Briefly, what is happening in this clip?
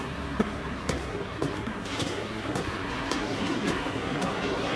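Steady low background rumble with a few faint, sharp clicks scattered through it.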